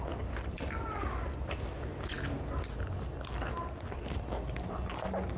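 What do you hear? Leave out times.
Close-up eating sounds of a person biting and chewing crispy fried chicken, with irregular crunches and mouth clicks throughout.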